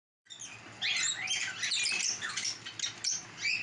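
Several small caged birds chirping in quick, high, sliding calls, which start about a second in.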